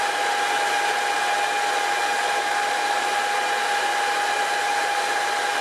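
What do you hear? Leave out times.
Small metal lathe running steadily with a constant whine from its motor and drive while turning a large cylindrical workpiece with a carbide insert tool.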